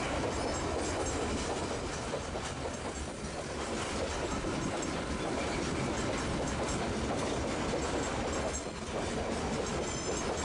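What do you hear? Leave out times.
A long train of empty coal hopper wagons rolling past on a curve, with a steady rumble and clatter of wheels over the rails.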